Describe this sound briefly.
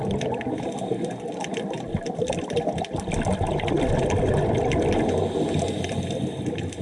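Underwater sound of a scuba diver breathing through a regulator.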